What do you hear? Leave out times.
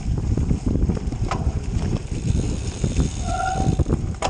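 Wind buffeting the action camera's microphone while a Canyon Grail gravel bike rolls along a leaf-strewn dirt track.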